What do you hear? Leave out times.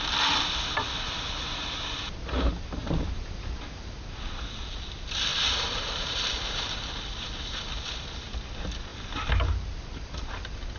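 Threshed hard red winter wheat being poured and shaken through a plastic crate screen into a plastic tub: spells of rustling and hissing of grain and chaff on plastic.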